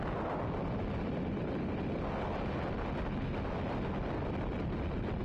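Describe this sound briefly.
Light aircraft engine and propeller droning steadily in flight, mixed with heavy wind noise on the microphone.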